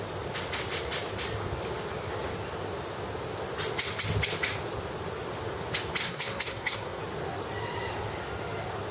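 High, sharp chirps from an unseen small animal, in three quick runs of five or six, each run lasting about a second.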